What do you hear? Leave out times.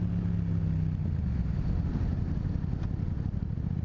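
Yamaha FZ-07's parallel-twin engine breathing through a Two Brothers full exhaust system under way, its note rising and falling with throttle and gear changes.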